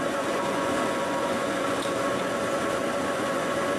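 40-inch swing engine lathe running with its four-jaw chuck spinning a driveshaft yoke: a steady mechanical hum with a few held tones. There is a faint click a little past halfway.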